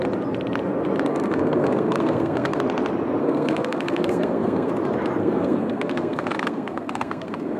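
F-16 fighter jets passing overhead: a loud jet-engine roar with rapid crackling through it, swelling in the first couple of seconds and easing slightly near the end.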